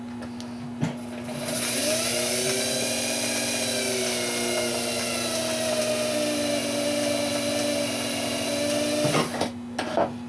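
Small clockmaker's lathe motor spinning a clock wheel's arbor against a centering bit, starting a small centre hole in the filed end for a new pivot. It starts about a second in and runs with a whine that wavers in pitch, then stops, followed by a few light clicks.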